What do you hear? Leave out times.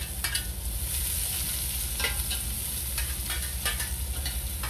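Chopped onion, garlic and ginger sizzling in hot oil in a stainless steel pot while being stirred, with repeated clicks and scrapes of a spatula against the pot. A steady low hum runs underneath.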